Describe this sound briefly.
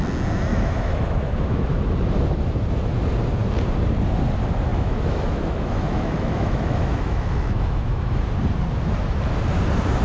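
Wind rushing steadily over the microphone in paraglider flight. A flight variometer beeps in short runs.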